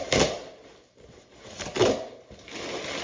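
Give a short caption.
A cardboard shipping box being torn open and crumpled packing paper rustled.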